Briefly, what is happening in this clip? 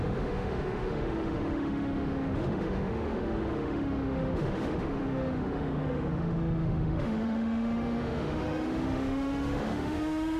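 V8 supercar's V8 engine heard loud from inside the cockpit, driven hard around the track: the pitch rises under acceleration and drops sharply at each gear change, several times over, with downshifts for the corners.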